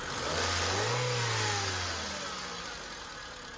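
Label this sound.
car engine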